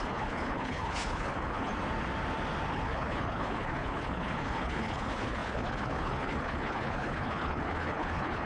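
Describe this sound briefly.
Steady road traffic noise from a busy city street.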